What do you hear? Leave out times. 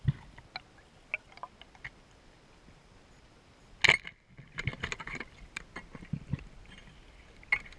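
Underwater sound from a diving camera: scattered sharp clicks and knocks, a few of them loud.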